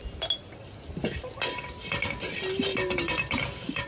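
Steel spoon scraping and clinking against the side and bottom of a large aluminium pot while stirring frying onions and spices. There is one click about half a second in, then quick, repeated strokes from about one and a half seconds in.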